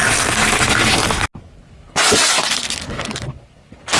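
A car tyre rolling over a pile of hen's eggs: a dense crackle of breaking eggshells that cuts off suddenly about one and a half seconds in. Two shorter crunching bursts follow, from the tyre crushing other items.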